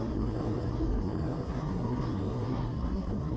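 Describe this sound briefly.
Steady road noise of a car driving along: a constant low rumble with wind noise, unchanging throughout.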